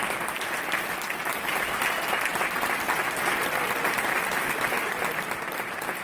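A large audience applauding steadily, a dense patter of many hands clapping.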